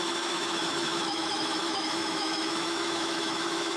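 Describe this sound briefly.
Makita brushless cordless hammer drill on speed 1 driving a 1.5-inch Bosch Daredevil spade bit down through thick lumber. The motor runs under load with a steady whine that holds an even pitch and level.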